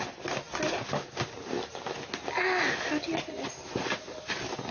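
A cardboard parcel box being opened by hand: a run of sharp clicks, taps and scrapes of cardboard and packing tape, with a longer tearing rustle about halfway through.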